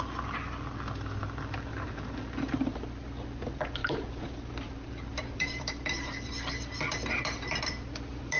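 Hot water poured into a ceramic mug, then milk poured in, then a metal teaspoon stirring and clinking against the inside of the mug. The clinks come quickly over the last few seconds, ringing, and are loudest near the end.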